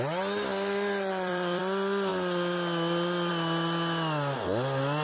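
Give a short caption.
Two-stroke chainsaw limbing a felled spruce.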